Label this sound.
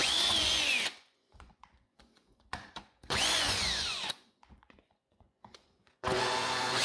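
power screwdriver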